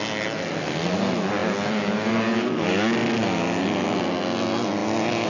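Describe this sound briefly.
Several modified 110cc underbone motorcycle engines racing on a dirt track, revving up and down over each other as the bikes accelerate, shift and back off through corners and jumps.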